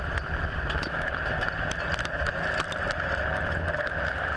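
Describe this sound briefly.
IMCA Modified dirt-track race car's V8 engine running hard at racing speed, heard from inside the cockpit as a loud, steady drone, with a few sharp clicks scattered through.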